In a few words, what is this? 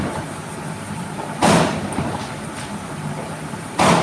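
knocks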